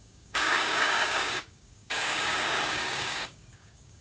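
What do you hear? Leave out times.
Siphon-feed airbrush spraying touch-up paint in short passes.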